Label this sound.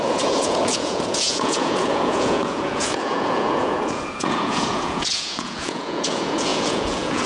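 tennis racket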